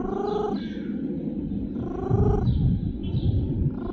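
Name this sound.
cat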